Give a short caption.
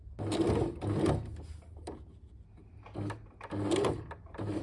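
Electric sewing machine stitching through felt in four short runs.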